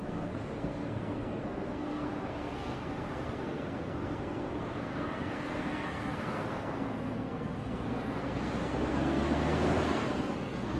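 Diesel engines of two coupled Pacific National NR class locomotives running light, with no train behind them: a steady low mechanical drone that swells louder about nine seconds in.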